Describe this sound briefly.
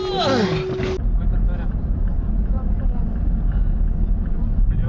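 Dashcam recordings of cars driving: loud cabin and road rumble.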